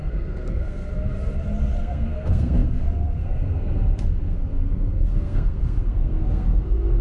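Electric commuter train pulling away and accelerating, heard from inside the front car: a motor whine rising slowly in pitch over the rumble of the wheels on the rails, growing louder, with a few sharp clicks.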